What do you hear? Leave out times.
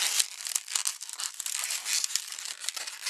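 Long latex modelling balloon being twisted and pinched into small pinch-twist bubbles by hand: continuous rubbery rubbing and rustling of the latex against the fingers, with many sharp little clicks.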